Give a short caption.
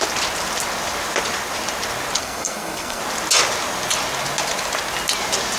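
Scattered sharp ticks and clicks, about a dozen, over a faint steady hiss.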